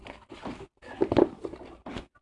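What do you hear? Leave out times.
Close handling noise as a baby doll is dressed: cloth rustling and scuffing in short irregular bursts.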